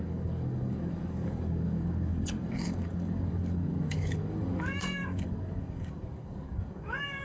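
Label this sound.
cat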